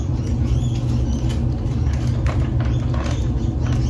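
Pet rats moving about in wood-shaving bedding: a few short rustles and scratches about two and a half to three seconds in, over a steady low hum.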